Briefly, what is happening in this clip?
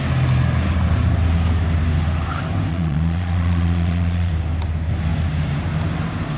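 A car's engine working hard as the car is driven through an autocross course of cones.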